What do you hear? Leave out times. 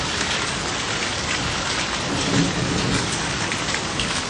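A hailstorm pelting down, with many sharp clattering strikes of hailstones on hard surfaces.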